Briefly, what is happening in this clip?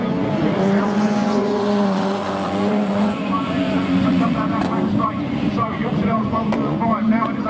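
Autograss race car engines running hard, the notes rising and falling as the cars lift for the corners and accelerate again, with several engines heard at once.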